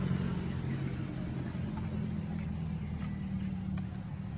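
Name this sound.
vehicle engine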